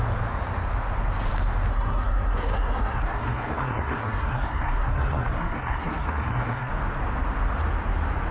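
Steady high-pitched drone of singing insects over a constant low rumble, with a couple of faint clicks about one and a half and two and a half seconds in.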